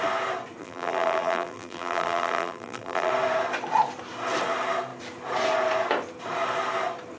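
A machine tool cutting splines into the end of a steel Tesla Model S half-shaft. The cutter makes about seven passes, roughly one a second, each with a whine of the same pitch. The sound stops just before the end.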